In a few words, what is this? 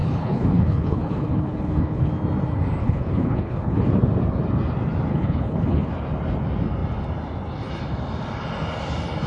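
aircraft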